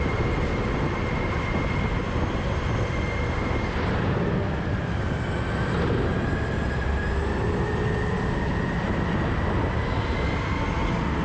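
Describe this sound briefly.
Go-kart driving at speed.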